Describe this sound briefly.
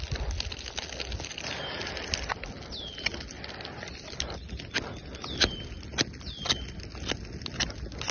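Wood campfire crackling.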